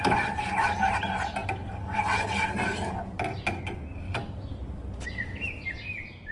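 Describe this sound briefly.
A metal spoon stirring vigorously in a nonstick saucepan, scraping and clicking rapidly against the bottom and sides as a thickening custard-like mixture is worked smooth. Birds chirp now and then in the background.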